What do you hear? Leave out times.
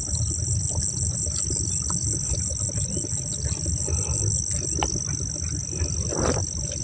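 Steady, high-pitched chorus of field insects such as crickets shrilling without a break, over a low steady rumble, with a few faint brief rustles.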